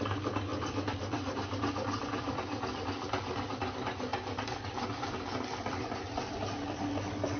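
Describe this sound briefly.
Electric meat grinder running steadily under load as it grinds ice cream bars and pushes them out through the cutting plate: an even motor hum with a fine crackle over it.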